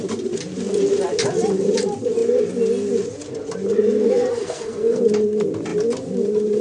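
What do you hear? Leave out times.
Several domestic pigeons cooing continuously, their rising-and-falling coos overlapping at different pitches, with scattered sharp ticks among them.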